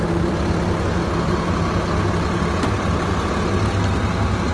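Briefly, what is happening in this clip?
International MaxxForce 13 inline-six diesel engine idling steadily, running after its high-pressure fuel pump was replaced and the fuel system primed.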